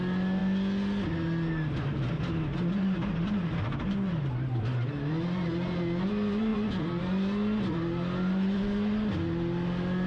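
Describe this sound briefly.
Skoda Fabia Rally 2's turbocharged 1.6-litre four-cylinder engine, heard from inside the cabin at full throttle.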